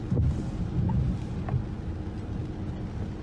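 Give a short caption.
A car drives slowly through a flooded street. There is low engine and road noise from the cabin, with a few sharp knocks.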